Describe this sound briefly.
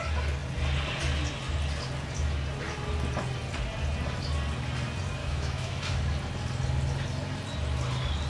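Steady bubbling from an aquarium air stone.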